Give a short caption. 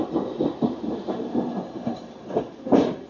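Passenger train coaches running on the rails, heard through an open window: a steady rumble of wheels with irregular knocks, and a few sharper clacks over rail joints late on.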